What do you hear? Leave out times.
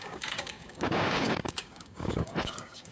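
Wire grill rack being pushed across the brick floor of a wood-fired oven with a metal pole: repeated metal-on-brick scrapes and clatters, with many short knocks between them.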